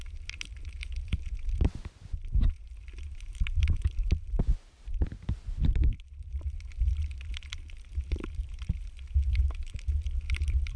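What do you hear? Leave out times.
Muffled underwater water noise.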